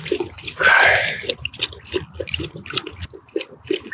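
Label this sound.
dog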